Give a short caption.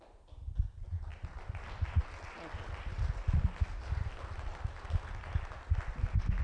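Microphone handling noise: irregular dull bumps and rustling as the microphone is passed between speakers, over a faint haze of room noise.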